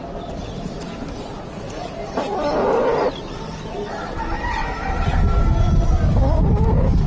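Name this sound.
chicken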